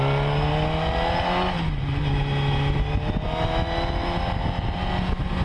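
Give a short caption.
Sport motorcycle engine heard from on board.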